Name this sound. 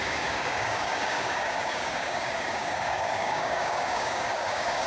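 freight train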